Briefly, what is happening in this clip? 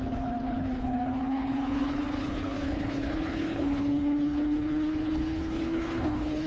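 BMW S1000RR's inline-four engine running under way, heard from on board, its note rising and falling with the throttle and jumping in pitch a few times as gears change, over steady wind rush.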